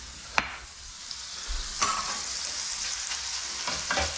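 Chopped ground beef frying in a skillet, a steady sizzle that grows louder about two seconds in. There is a sharp click under a second in and a few light knocks near the end.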